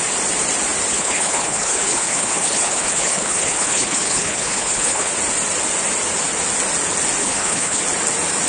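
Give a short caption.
Heavy rain falling steadily, a dense even hiss.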